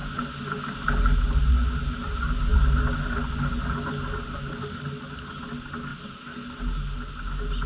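Wind buffeting the microphone in gusts, strongest from about a second to three seconds in and again near the end, over a steady faint outdoor hum.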